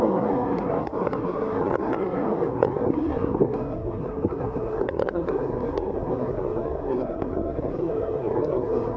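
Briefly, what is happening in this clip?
A bicycle riding along a city road.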